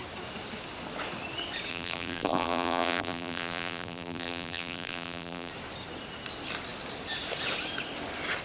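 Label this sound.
insects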